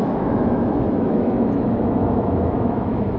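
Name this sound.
fishing reel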